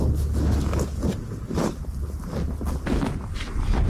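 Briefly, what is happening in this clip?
American bison calves grazing right at the microphone: irregular tearing and crunching of grass being cropped and chewed, with soft hoof steps on the turf.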